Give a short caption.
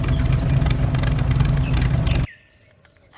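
An engine running steadily.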